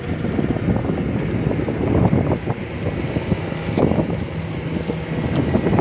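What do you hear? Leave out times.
Wind buffeting the microphone.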